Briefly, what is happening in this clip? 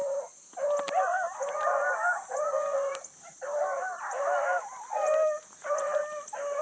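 Pack of bluetick coonhounds baying while running a rabbit, the sign that they are on the track.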